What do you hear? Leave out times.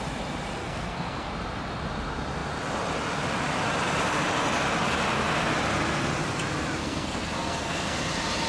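Airbus A320-200 airliner on final approach and flare.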